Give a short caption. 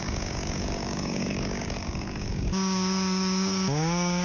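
Petrol top-handle chainsaw running steadily, its engine revved up and dropping back again.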